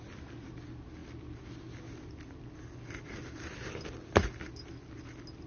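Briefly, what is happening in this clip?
Cat gnawing and biting at something inside a fleece cat tunnel.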